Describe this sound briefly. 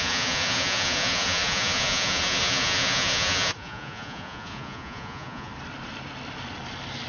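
Cars driving through deep flood water, their tyres throwing up spray with a loud, steady rushing hiss over the low sound of the engines.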